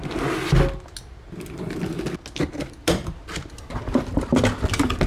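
Cardboard box being cut open with a utility knife and handled: a scratchy scraping, then a sharp knock about two and a half seconds in and a quick run of clicks and knocks as the box is turned and stood on a wooden bench.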